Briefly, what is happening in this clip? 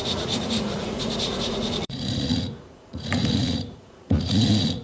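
Hand file rasping across a softwood handle blank clamped in a vise.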